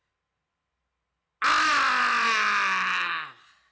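A loud, drawn-out yell from a man's voice. It starts about one and a half seconds in, slides steadily down in pitch for about two seconds, then fades out.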